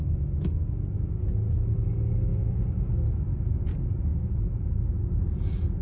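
Car driving, its engine and road noise a steady low rumble inside the cabin, with a few faint clicks.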